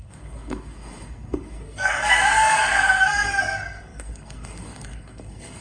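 A single loud, drawn-out animal call lasting about two seconds, starting about one and a half seconds in, with a few faint clicks of food handling around it.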